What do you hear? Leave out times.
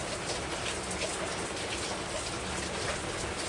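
Steady heavy rain falling.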